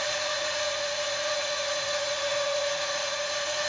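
Dremel rotary tool with a small wire attachment running at a steady high-pitched whine, scrubbing paint off the disc pad housing of a Lambretta TV175 brake hub. It runs at one fixed speed because its speed control is broken.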